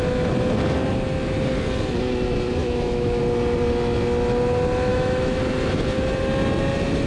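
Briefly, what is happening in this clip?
BMW S1000RR's inline-four engine running at steady revs while riding.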